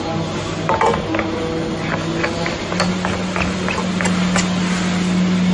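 Light clicks and knocks of an aluminium bracket and plastic parts being handled on the plastic shell of a Trilens radar reflector, with the loudest knocks about a second in and scattered ticks after. A steady low hum underneath grows stronger about halfway through.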